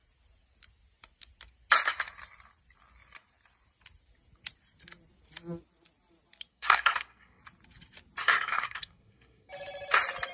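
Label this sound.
revolver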